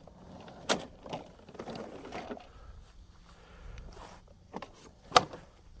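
Handles of two electric push lawn mowers being folded and the mowers handled: a series of clicks, clunks and rattles from latches and the handle frames, with the loudest knock a little past the middle.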